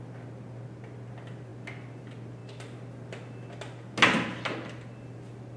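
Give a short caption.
A hair dryer and its power cord being handled in a washbasin: small clicks and knocks of the plastic cord and plug.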